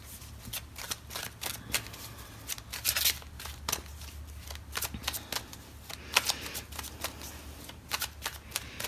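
An Angel Answers oracle deck being shuffled by hand: faint, irregular flicks and taps of cards sliding against one another, over a low steady hum.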